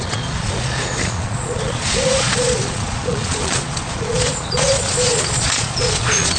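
A pigeon cooing in a long run of short, low, rounded notes, a few a second, with small birds chirping high above it in the second half. A few sharp taps cut in, the loudest about four seconds in.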